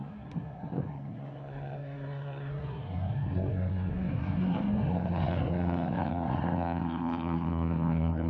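Single-engine propeller plane flying low, its engine drone growing louder about three seconds in as it passes close.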